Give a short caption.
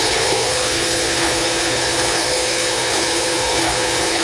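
Electric dog grooming clippers running steadily with an even buzzing hum as they shave the coat.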